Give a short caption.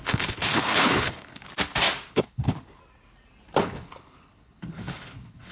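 Cardboard cereal box being torn open by hand, a string of short sharp tears and cracks.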